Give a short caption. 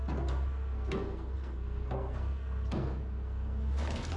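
Skid steer engine running steadily to drive the Halverson HWP 120 firewood processor's hydraulics, its note shifting as functions engage, with repeated knocks and cracks as a log is pushed through and split.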